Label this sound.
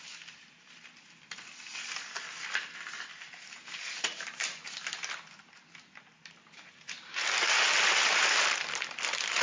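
plastic bag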